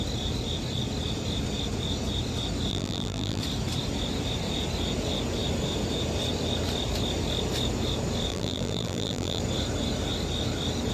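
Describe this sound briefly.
A cricket chirping steadily, one high note repeated at an even, rapid pulse, over a low background rumble.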